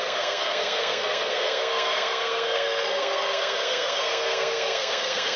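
O-gauge three-rail model trains running: a steady rolling clatter of metal wheels on the track with electric motor whine. A steadier humming tone joins in about two seconds in.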